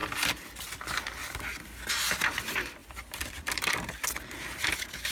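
Paper pages of a handmade journal being flipped by hand: a run of short paper rustles and flaps, the sharpest about two and a half seconds in.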